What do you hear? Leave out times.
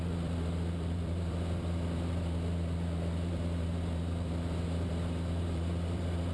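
Cessna 152's four-cylinder Lycoming O-235 engine and propeller running steadily in flight, heard inside the cabin as a loud, constant low hum that doesn't change in pitch.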